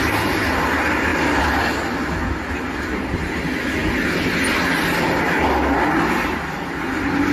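Road traffic on a city street: cars driving past, a steady wash of engine and tyre noise that swells and fades as vehicles go by.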